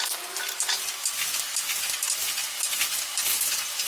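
Arcan 3-ton aluminium floor jack being pumped to lift the front of a car: a run of light, irregular clicks from the handle and pump, the sharpest two within the first second.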